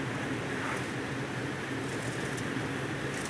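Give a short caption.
Turmeric (haldi) grinding machine running steadily: a constant mechanical hum with a low drone that neither rises nor falls.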